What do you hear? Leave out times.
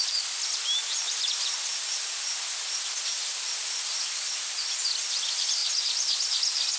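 Woodland songbirds chirping and twittering in quick runs of short high notes, scattered throughout. Underneath are a steady high-pitched whine and a soft hiss.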